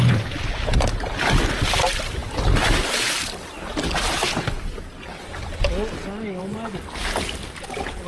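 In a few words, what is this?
outboard motor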